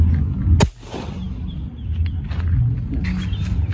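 A single sharp shot from a Pasopati AK Mini Lipat semi-PCP air rifle, charged with four pumps, about a second in. It is fired through a chronograph, which reads 954.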